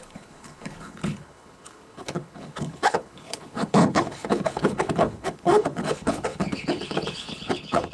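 A hand pressing and rubbing a glued vinyl patch onto the inside of a canoe hull, giving irregular taps, knocks and rubbing scuffs against the hull.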